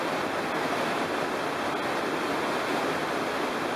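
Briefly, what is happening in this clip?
Kozjak waterfall plunging into its pool in a narrow rock chamber: a steady, dense rush of falling water.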